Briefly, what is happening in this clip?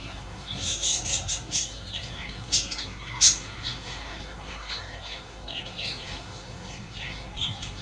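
Birds chirping in short, scattered high calls throughout.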